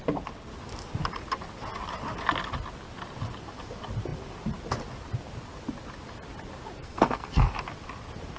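Scattered knocks and rustles of an angler handling his rod and gear aboard a small boat, with a heavier thump about seven and a half seconds in.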